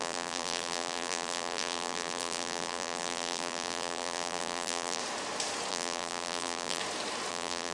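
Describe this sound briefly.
Steady rain falling on the station's platform canopy and track, a continuous hiss flecked with many small drip ticks, with a faint steady tone underneath.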